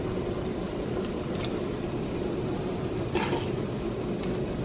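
Large stainless-steel stockpot of seasoned water at the boil, a steady bubbling hiss. Three brief, slightly louder sounds come shortly after the start, about two-thirds of the way through and near the end.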